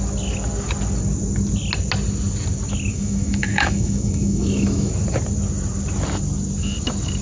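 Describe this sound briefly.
Knife blade carving a divot into a water oak fireboard: light scraping and cutting in the wood.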